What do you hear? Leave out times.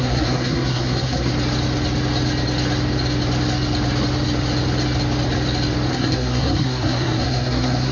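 Tractor engine running steadily under PTO load, driving a New Holland small square baler with a bale thrower. A loud, even hum that holds the same pitch throughout.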